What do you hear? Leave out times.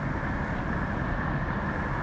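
Water rushing steadily down a small creek channel, an even noise with no breaks.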